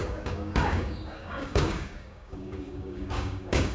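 Boxing gloves landing on focus mitts and a padded body protector during pad work: sharp smacks at uneven intervals, a few in quick succession, then a pause of about two seconds before the loudest hit near the end.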